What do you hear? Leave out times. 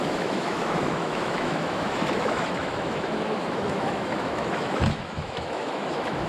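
Fast shallow river water rushing and splashing around a canoe running easy riffles, a steady whitewater rush. Two short knocks break through it.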